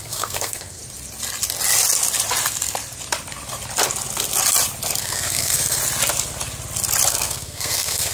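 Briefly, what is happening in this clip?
Plastic toy construction vehicles handled and pushed about in loose dry dirt: irregular crunching and scraping of soil and plastic, several short sharp clicks, over a low steady rumble.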